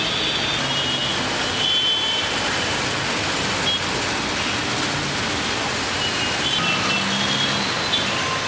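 Jammed road traffic of cars, buses and auto-rickshaws: a steady din of running engines with short vehicle horn beeps sounding again and again over it.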